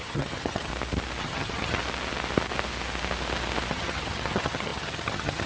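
Surface noise of an old film soundtrack with nothing playing on it: a steady hiss with scattered crackles and a low hum. It cuts off suddenly with a click a little before the end.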